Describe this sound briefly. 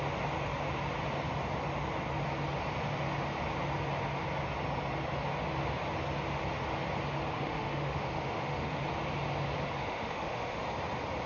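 Airbus A319's two jet engines running at taxi idle.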